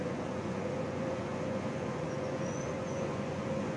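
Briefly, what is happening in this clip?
Steady whirring hum of grow-room ventilation fans and air handling, with one constant humming tone.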